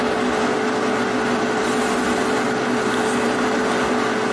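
Steady hiss with a constant low hum, like a small appliance or fan running, starting abruptly about a third of half a second in and holding unchanged.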